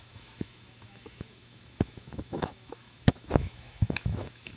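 Handling noise: scattered soft thumps and taps as a small plastic toy figure is moved about over a cardboard playset book and the phone is handled, the loudest a little after three seconds in, over a faint steady low hum.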